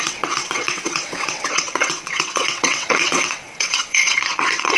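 Spoon stirring mug-brownie batter in a ceramic mug, scraping and clinking against the mug's sides and bottom in quick, repeated strokes.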